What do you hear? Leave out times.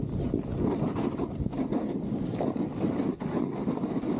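Gnu Headspace snowboard sliding and carving over snow, a continuous scraping that swells and dips, with wind buffeting the microphone.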